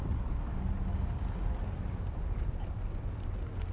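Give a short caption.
Road noise heard from a moving bicycle in city traffic: a steady low rumble of wind buffeting the microphone and tyres on tarmac.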